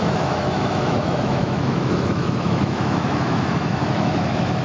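2008 Honda Shadow VT750C2's liquid-cooled 750cc V-twin idling steadily through its factory exhaust. It has a bit of a rumble, which the dealer puts down to the baffles maybe having been taken out.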